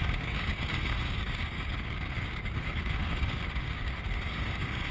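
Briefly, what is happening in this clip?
Land sailer underway on a dry lake bed: a steady rushing of wind and rolling rumble with no engine, unbroken throughout.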